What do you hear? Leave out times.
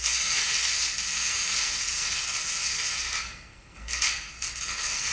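Electric arc welding on a metal section: the crackling hiss of the welding arc, in two runs.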